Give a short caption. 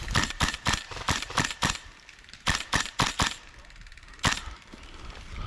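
Airsoft guns firing: stretches of rapid automatic fire.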